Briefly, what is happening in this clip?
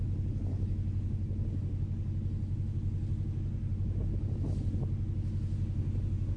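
A fishing vessel's diesel engine running steadily under way: a constant deep drone.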